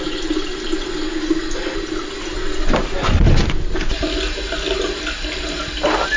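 Tap water running steadily from a mixer faucet into a washbasin. A single sharp thump about three seconds in, and a brief high tone near the end.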